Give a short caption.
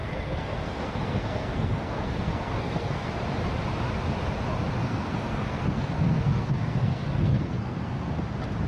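Sea surf washing on the beach together with wind buffeting the microphone: a steady rushing noise, heaviest in the low end, that grows slowly louder.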